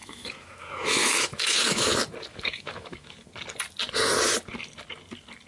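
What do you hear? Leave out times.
Close-miked eating of instant ramen noodles.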